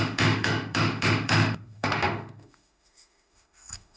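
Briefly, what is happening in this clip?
Small metal hand tools working on an old lighter's metal parts against a wooden bench: scattered clicks, taps and scrapes.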